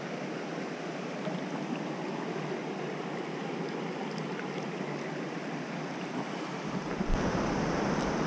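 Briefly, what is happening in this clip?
Steady rushing of a small, fast-flowing trout stream over rocks.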